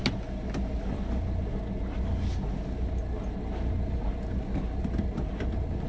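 Boat engine idling with a steady low rumble, with scattered light clicks and knocks of the fishing machine's power cable being handled and connected.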